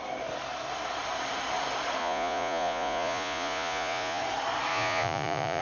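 Braun immersion (stick) blender motor running steadily, its blade puréeing raspberries in syrup in a tall plastic beaker. It cuts off near the end.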